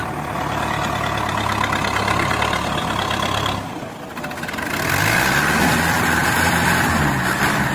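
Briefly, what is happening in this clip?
Diesel tractor engine running steadily.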